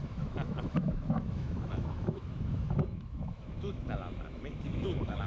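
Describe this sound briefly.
Wind rushing over an action camera's microphone in paraglider flight.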